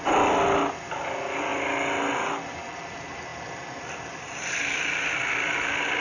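Spindle gouge cutting a maple spindle turning on a wood lathe: a scraping cut that comes and goes as the tool is worked, loudest for a moment about half a second in.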